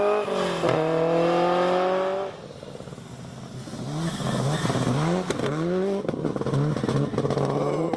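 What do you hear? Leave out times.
Rally car engines revving hard under full acceleration, the pitch climbing through each gear and dropping back at every shift.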